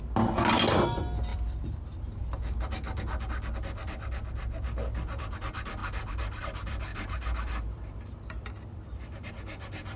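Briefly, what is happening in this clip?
A hacksaw cuts the corner of a small DC-DC converter's casing in a vise with fast, even strokes.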